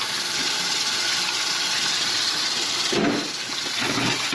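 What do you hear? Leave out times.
Water running steadily in a kitchen sink.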